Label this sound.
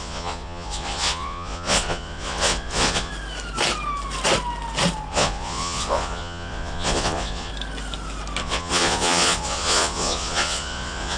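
siren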